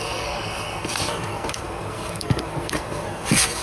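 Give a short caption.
Handling noise from a phone being moved and settled: a handful of short knocks and rubs on the microphone, scattered irregularly over a low steady room hum.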